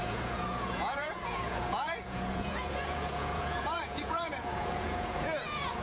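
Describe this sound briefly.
People's voices over a motor vehicle engine running, with a thin steady high tone throughout.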